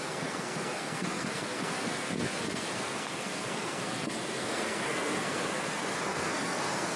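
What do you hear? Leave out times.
Ocean surf breaking on a rocky lava shoreline: a steady rushing wash of waves.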